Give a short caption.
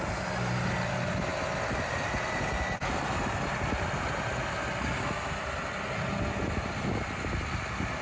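John Deere 6190R tractor's six-cylinder diesel engine running at a steady low speed as the tractor drives by, with a constant engine hum and a few brief surges in low rumble.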